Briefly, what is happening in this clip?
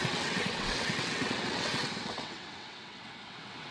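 Indian Railways Janshatabdi Express coaches passing on the track: a steady loud rushing and rattling of wheels on rail.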